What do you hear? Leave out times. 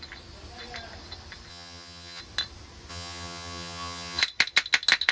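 Small metal items clinking against each other: a few scattered light clinks.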